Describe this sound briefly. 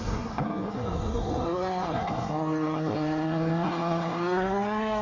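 Audi Sport Quattro E2's turbocharged five-cylinder engine running hard as the car is driven around the track, its note rising and falling with the throttle.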